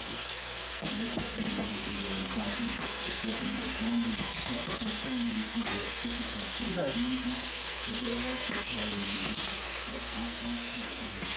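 Turkey burgers and onions frying on low heat in a skillet: a steady sizzle with scattered sharp pops.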